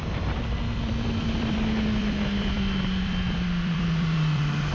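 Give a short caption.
Yamaha R6 inline-four engine heard from onboard while riding, its note rising and falling with the throttle through a run of bends, over a steady low rumble.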